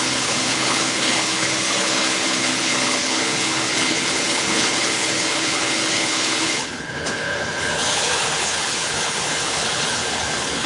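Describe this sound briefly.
Touchless automatic car wash machine running.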